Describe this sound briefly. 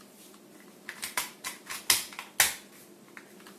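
Black plastic toy pistol being fired: a run of sharp snaps and clicks coming in quick clusters.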